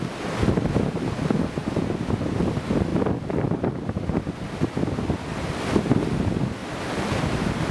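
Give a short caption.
Big-volume river whitewater at high flow, a breaking standing wave rushing and churning steadily, with wind buffeting the microphone in gusts.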